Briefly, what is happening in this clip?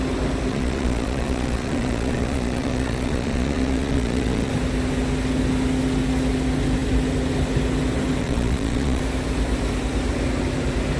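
Scania R truck's diesel engine idling steadily.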